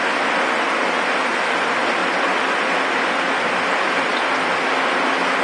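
Steady low hiss of room tone, even throughout, with no distinct handling or pouring sounds standing out.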